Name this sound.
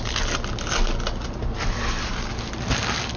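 card pack wrapper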